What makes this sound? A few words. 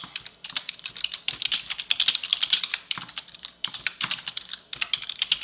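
computer keyboard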